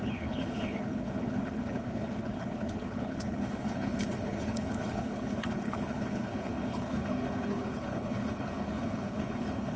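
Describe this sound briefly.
A steady, even mechanical drone, like a motor or engine running.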